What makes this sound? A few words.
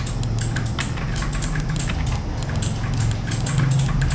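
computer keyboard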